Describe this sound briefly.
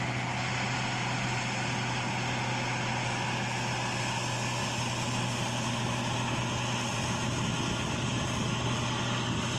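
Combine harvester and tractor engines running at a steady drone with a constant low hum, working a wheat field.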